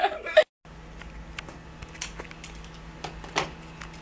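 Lash technician's small tools and supplies being handled at the tray: scattered light clicks and ticks over a steady low room hum.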